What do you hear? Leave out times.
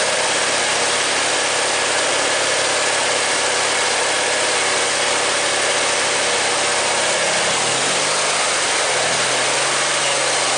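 Simplicity garden tractor's engine running steadily at idle.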